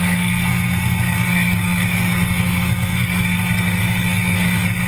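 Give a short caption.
Two-stroke Rotax pusher engine of an Aventura amphibious ultralight running at takeoff power as it leaves the water.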